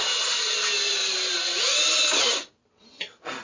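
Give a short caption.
Cordless drill spinning a step bit through a wooden door-card panel.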